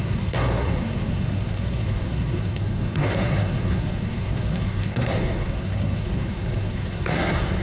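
Four sharp thuds of a player's sneakers landing on a wooden gym floor from forward and backward jumps, about two seconds apart, each with a short echo from the hall, over a steady low hum.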